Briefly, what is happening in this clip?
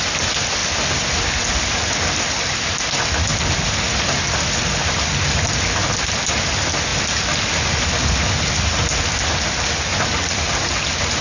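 Torrential rain pouring steadily onto a flooded street, with drops splashing on the water and hard surfaces. Low rumbles swell in and out now and then.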